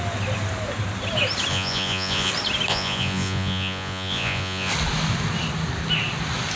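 Small birds chirping: a quick run of short high chirps about a second in, then scattered single chirps, over a steady low background hum, with one sharp click near the middle.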